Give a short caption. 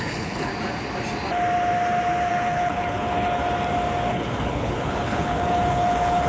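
Approaching PKP Intercity EU44 Husarz (Siemens Taurus) electric locomotive with its express train.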